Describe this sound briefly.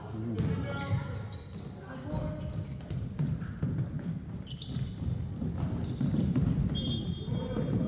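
Basketball game in a gym: a ball bouncing on the hardwood floor, with many short knocks amid players' and spectators' voices and calls, echoing in the large hall.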